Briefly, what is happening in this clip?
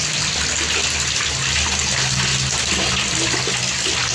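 Water sloshing and splashing in a large metal basin as a toddler swishes and slaps it with his hands, a continuous wash with many small splashes.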